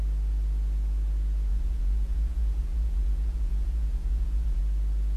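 Steady low electrical mains hum with a few overtones and a faint hiss over it, unchanging throughout.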